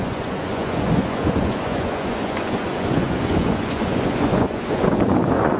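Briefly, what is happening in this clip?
Wind buffeting the microphone: a loud, rushing roar that swells and eases in gusts.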